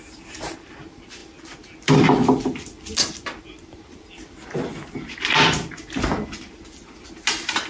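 Scattered light knocks and rustles, with a few louder sharp knocks about two, five and a half and seven and a half seconds in.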